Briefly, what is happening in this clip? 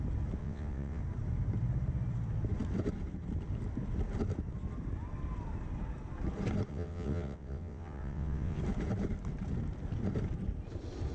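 Wind buffeting the microphone and road rumble while riding an electric wheelchair bike attachment.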